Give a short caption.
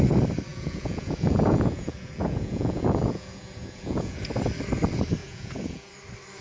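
Small drone's propellers humming steadily.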